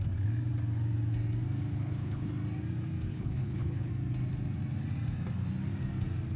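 Can-Am ATV engine running steadily, its pitch rising and falling slightly.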